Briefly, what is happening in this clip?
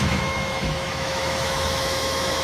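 Neato Botvac D80 robot vacuum running, its suction motor and brushes giving a steady hum with a steady whine on top.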